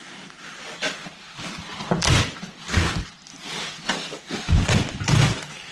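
Several dull knocks and thuds as a carpeted plywood boat-floor panel is handled and knocks against the wooden board and trestles, the loudest about two seconds in and near the end.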